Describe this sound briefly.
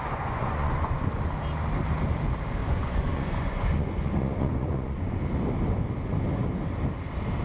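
Steady, loud wind buffeting the microphone of a camera mounted outside a moving vehicle, over the vehicle's road noise.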